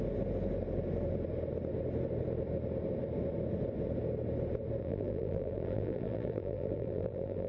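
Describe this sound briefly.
Cessna 172's piston engine and propeller running steadily in flight, heard from inside the cabin as a loud, constant low drone.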